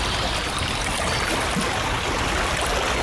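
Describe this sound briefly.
Lumion's ambient scene audio: a faint, steady sound of running water.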